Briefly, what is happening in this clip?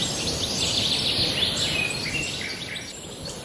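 Looped nature ambience of birds chirping and insects over a steady hiss.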